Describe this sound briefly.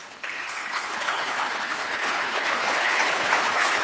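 Audience applauding.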